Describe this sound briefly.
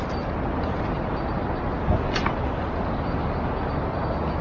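Steady low wind rumble on the microphone over open water.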